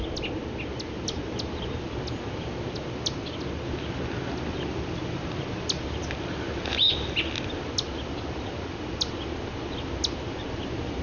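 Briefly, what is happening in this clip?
Diesel freight locomotives and their ore train running in the distance.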